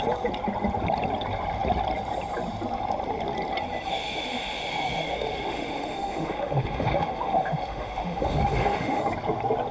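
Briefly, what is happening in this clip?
A scuba diver breathing through a regulator, recorded underwater.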